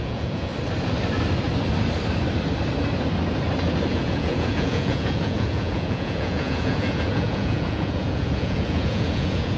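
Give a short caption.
CSX eastbound manifest freight train passing, its mixed freight cars rolling by steadily on steel wheels over the rails.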